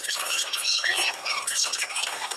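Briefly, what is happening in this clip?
A classroom of young children talking over one another in high voices, an unclear jumble of chatter, with scattered knocks from desks and chairs.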